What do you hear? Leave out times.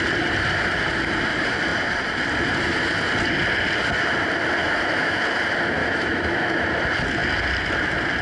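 Steady rush of wind over a helmet-mounted camera's microphone during a descent under an open parachute canopy, a constant hiss with a faint whistle-like edge.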